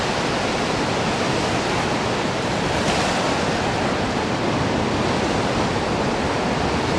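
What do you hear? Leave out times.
Heavy typhoon surf breaking: a steady roar of crashing waves and white water.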